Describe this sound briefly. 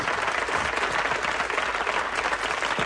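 Audience applauding steadily, welcoming a performer onto the stage.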